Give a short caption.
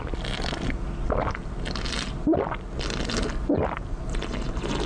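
Close crunching bites and chewing of frozen jelly sweets, with sharp cracks at irregular intervals as the frozen pieces break.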